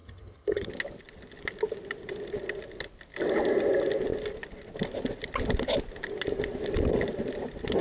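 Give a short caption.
Muffled underwater water noise picked up through a camera's waterproof housing.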